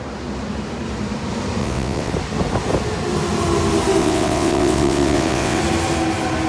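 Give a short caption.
Toei 6300-series subway train rolling in and braking, its Mitsubishi IGBT-VVVF inverter motor whine made of several tones falling steadily in pitch as it slows, over the rumble of the wheels.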